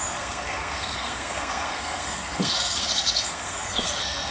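Small birds singing faintly in the woodland: short, high, fast-trilled phrases, the longest about three seconds in. A soft knock comes about two and a half seconds in.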